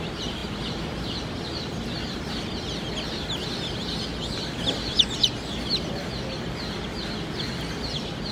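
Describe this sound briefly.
A crowd of newly hatched Bielefelder chicks peeping continuously, a dense overlapping chorus of short high cheeps. A few sharp knocks stand out now and then.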